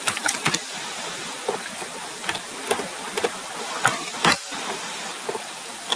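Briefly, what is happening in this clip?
Computer keyboard typing: a short run of scattered, irregular keystrokes, faint overall.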